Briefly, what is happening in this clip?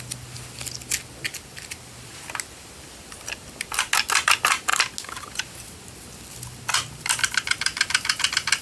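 Plastic toy containers handled over trays of slime.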